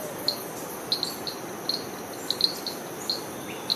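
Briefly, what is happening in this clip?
Insects chirping in a fast, regular rhythm over a steady rush of water.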